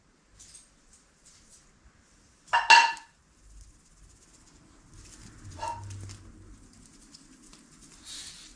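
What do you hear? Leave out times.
A mostly quiet room with an animal calling.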